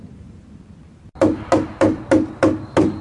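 After a quiet stretch, a quick run of about seven sharp knocks, roughly three a second.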